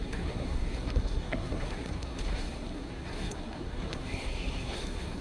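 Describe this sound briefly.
Wind buffeting the microphone as a steady low rumble.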